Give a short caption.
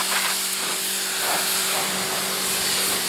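High-pressure washer spraying water onto a mud-caked car body: a steady hiss of spray over the constant hum of the washer's motor and pump.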